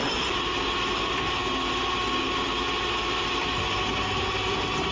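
Heavy tow truck's diesel engine running steadily, with a steady high whine on top.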